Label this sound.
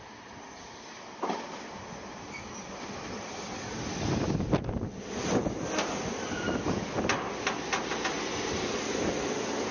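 train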